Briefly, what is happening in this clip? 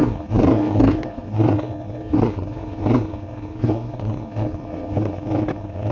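Linhai 257cc four-stroke single-cylinder scooter engine running on the move.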